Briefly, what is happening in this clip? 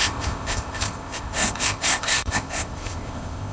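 Hacksaw cutting through a metal frame tube in quick, regular back-and-forth strokes.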